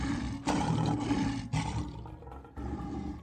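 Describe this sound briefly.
Big-cat roaring played from a recording.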